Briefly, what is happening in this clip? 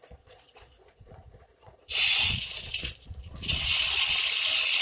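Water gushing out in two loud spurts.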